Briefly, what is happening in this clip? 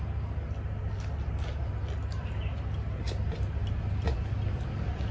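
Eating rice by hand from a steel plate: scattered faint clicks and ticks of fingers mixing rice against the plate and of chewing, over a steady low hum.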